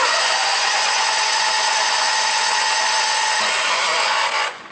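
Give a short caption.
Electric starter cranking a 1998 John Deere 6x4 Gator's Kawasaki FD620D engine without it starting.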